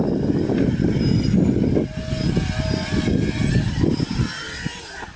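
Electric motors and propellers of a homemade RC jet-style model plane running as it flies low past, fading away near the end.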